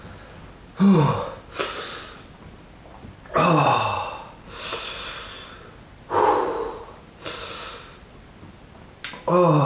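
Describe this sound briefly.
A man breathing hard through the burning pain of a superhot chilli.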